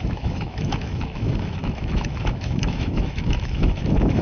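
Footsteps of a person walking through tall grass, with irregular soft thuds about every half second and the grass brushing and rustling around the legs.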